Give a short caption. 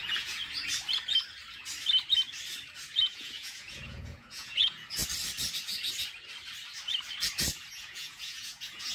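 Budgerigar chicks begging as the hen feeds them: a continuous high, rasping chatter of quick cheeps.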